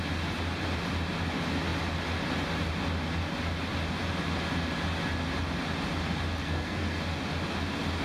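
A steady low rumble with a hiss over it, unchanging throughout: the background noise of foundry machinery while molten gold is cast into ingot moulds.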